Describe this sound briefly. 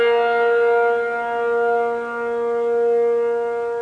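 American Signal RM-135 rotating outdoor warning siren (50 hp, 8/12 port ratio) heard from about a mile away, sounding the Alert signal.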